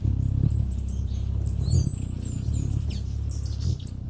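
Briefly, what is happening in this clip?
Hummingbirds hovering at a feeder right on top of the microphone.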